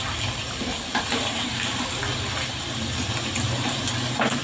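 Coconut-milk curry bubbling in a wok while a wooden spatula stirs it, with small scrapes and clicks of the spatula on the pan and one sharper knock about four seconds in. A steady low hum runs underneath.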